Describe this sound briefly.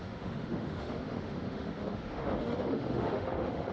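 Helicopter flying overhead.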